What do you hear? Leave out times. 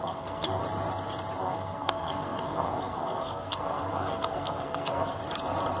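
A steady electrical hum with faint clicks scattered through it.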